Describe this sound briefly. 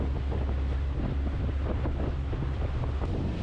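A small boat's outboard motor revs up as the boat gets under way.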